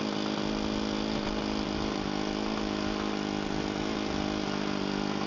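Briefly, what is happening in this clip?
OS-91 four-stroke glow engine on a giant control-line model plane, swinging a 14-inch propeller, running loudly.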